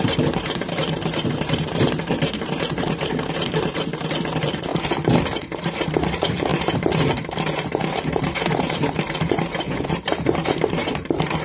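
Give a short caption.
Straight-stitch sewing machine running fast for free-motion embroidery.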